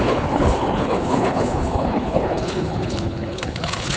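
Vienna U-Bahn train running on the U1 line: a loud, steady rumble of wheels on rails that eases slowly, with a faint whine coming in after about two and a half seconds.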